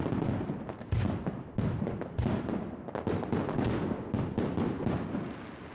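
Fireworks display: aerial shells bursting in a fast, uneven string of sharp bangs and cracks with hardly a pause, a few heavier booms among them.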